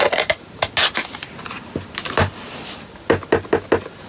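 Small plastic clicks and knocks as a stamp ink pad is handled and opened, then about four quick light taps near the end as a clear stamp on an acrylic block is inked on the pad.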